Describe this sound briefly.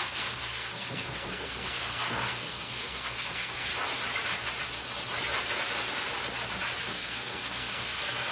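Hose-type pet blow dryer blasting a loud, steady hiss of air through its nozzle onto a puppy's coat, the rush shifting a little as the nozzle is moved over the dog, with a faint low hum from the dryer's motor underneath.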